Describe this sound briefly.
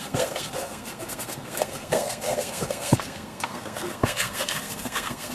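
Toothbrush bristles scrubbing the body of an old film SLR camera in quick, scratchy back-and-forth strokes.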